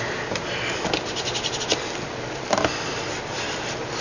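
Fingers rubbing metallic finish paste onto a textured paper collage frame: a run of quick, scratchy rubbing strokes, thick in the first half and sparser later.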